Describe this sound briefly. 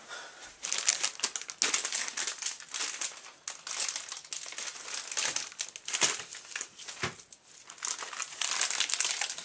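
Crinkling and rustling of a mailing envelope being handled and opened by hand to get a VHS tape out.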